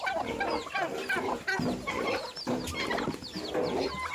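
A flock of chickens clucking, many short calls overlapping one another.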